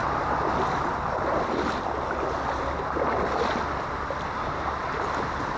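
Steady rushing of flowing creek water.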